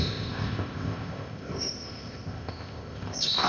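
Pickup basketball on a hardwood gym floor: sneakers squeak sharply, loudest right at the start and again near the end, over low thuds of running feet and the ball.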